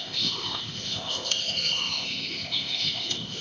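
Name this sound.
bird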